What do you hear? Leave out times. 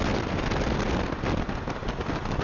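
Wind buffeting the microphone of a camera in a moving car, a dense crackle over steady road noise.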